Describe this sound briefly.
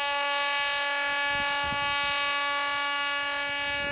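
Ship's horn of the Japan Maritime Self-Defense Force minesweeper Enoshima sounding one long, steady blast, sounded to close the fireworks display.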